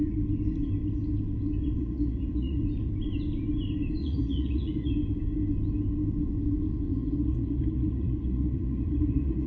small gulf, mariborski otok, river drava - glass bowls, eight gray two white swans approaching